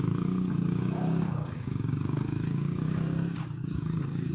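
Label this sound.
motorcycle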